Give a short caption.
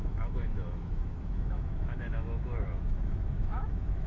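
A car driving slowly, with a loud, steady low rumble of wind and road noise on the phone's microphone inside the cabin. Indistinct voices come through faintly several times.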